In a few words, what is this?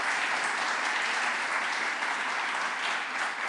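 applause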